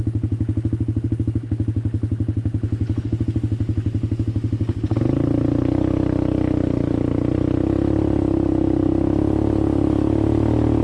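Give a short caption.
ATV engine running with a regular, pulsing beat.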